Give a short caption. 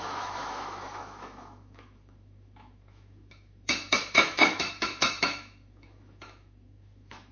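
Orphan Espresso Pharos 2.0 conical-burr hand coffee grinder grinding beans.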